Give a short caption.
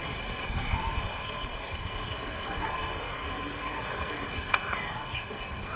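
Birds calling in roadside jungle.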